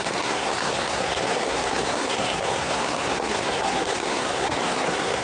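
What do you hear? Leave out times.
Steady rain, a dense patter of many small drops falling without letup.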